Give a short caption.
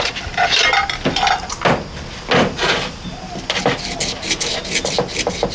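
Dishes and utensils clinking and knocking on a table.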